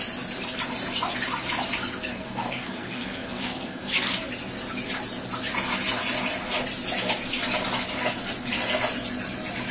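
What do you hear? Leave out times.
Steady rushing water noise with faint crackling streaks through it, over a low steady hum.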